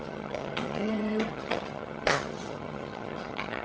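Plastic clicks, knocks and rustling as the flexible hose and fittings of a new Bissell PowerForce Helix upright vacuum are handled and fitted together, with one sharp click a little past two seconds in the loudest. A short low hum-like tone sounds about a second in.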